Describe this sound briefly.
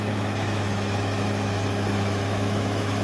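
Caterpillar D6R XL crawler bulldozer's diesel engine running steadily under load as the dozer pushes soil.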